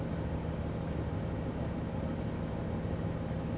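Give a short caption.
The Cummins ISL inline-six diesel of a 2011 Gillig Low Floor BRT transit bus with an Allison transmission, heard from aboard the bus. The engine runs steadily with a constant low hum.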